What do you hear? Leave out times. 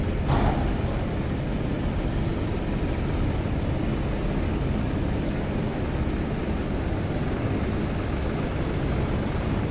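Farmtrac tractor's diesel engine running steadily while its front loader works a cotton heap.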